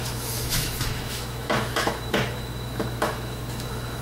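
About five sharp clicks and ticks of a screwdriver working the screws in a flat-screen TV's plastic back cover, over a low steady hum.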